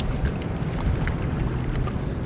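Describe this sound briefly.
Steady wind noise on the microphone, with faint scattered clicks and small splashes from a hand digging in waterlogged sand.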